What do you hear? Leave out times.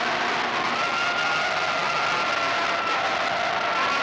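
Crowd at an indoor basketball game: a loud, steady din of many voices shouting and cheering.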